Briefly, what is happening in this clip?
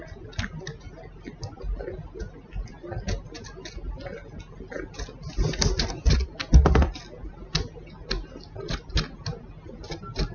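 Kitten suckling on a person's earlobe close to the microphone: irregular wet smacking clicks.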